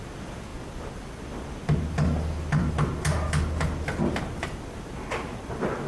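Metal clinks and knocks from muck spreader flail chains and fittings being handled. A quick, irregular run of about ten sharp clinks starts about one and a half seconds in, and a few fainter ones follow near the end.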